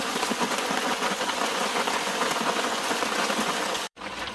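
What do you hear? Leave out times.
Steady rain falling on garden plants, the drops hitting flower clusters and leaves.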